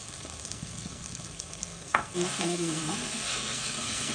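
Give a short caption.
Onion-tomato masala with freshly added ginger-garlic paste sizzling in oil in a clay pot.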